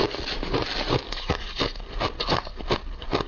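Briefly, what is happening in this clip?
Crushed ice being bitten and chewed: dense, rapid crunching and crackling that goes on almost without a break.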